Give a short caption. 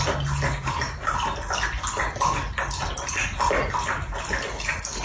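A dog lapping water from a bowl: a fast run of small wet laps and splashes.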